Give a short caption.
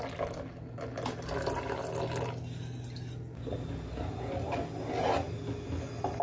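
Wooden spoon stirring a thin mango curry in a metal pot, scraping and sloshing in two spells.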